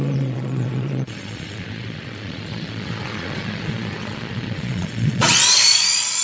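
Electric miter saw switched on about five seconds in: a rising whine as the blade spins up, then a loud, steady run as it cuts the square vinyl fence-post sleeve. Before it starts there is only a steady low background noise.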